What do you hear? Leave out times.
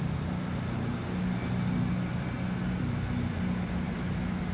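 Northern Class 155 Sprinter diesel multiple unit pulling away and passing close by, its underfloor Cummins diesel engines running under power with a steady low note.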